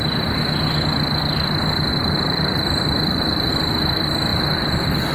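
Steady low rumbling background drone with a constant high-pitched whine above it, unchanging throughout, with no distinct knocks or calls.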